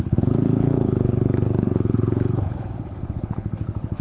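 Yamaha MT-15's 155 cc single-cylinder engine and exhaust at low speed, each firing pulse distinct. The throttle opens for about two seconds, holding a steady higher note, then closes and the engine drops back to low revs.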